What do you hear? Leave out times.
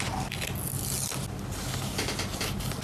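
Close-miked scrapbooking paper work.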